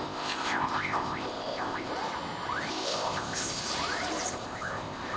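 Multi-axis CNC router milling a wooden block: a continuous cutting and machine din, laced with quick rising and falling whines.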